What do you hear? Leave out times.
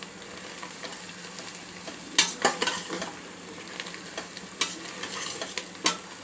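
A flat spatula stirring and scraping mint and coriander leaves frying in oil in a steel pot: a steady sizzle under irregular scrapes and clicks against the pot.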